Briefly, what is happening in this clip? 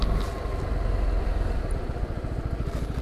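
Honda CB125R's single-cylinder engine running on the road.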